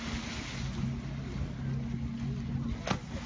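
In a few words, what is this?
boat engine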